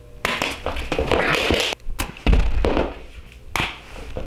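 Close-up rustling and scuffing of a person moving, with a heavy thump about two and a half seconds in, typical of handling and clothing noise as he tries to knock his sunglasses off.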